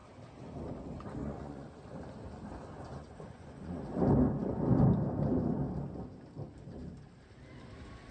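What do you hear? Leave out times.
Thunder rolling in about five long peals that swell and fade.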